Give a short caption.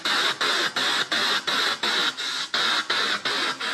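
P-SB7 spirit box sweeping through radio stations.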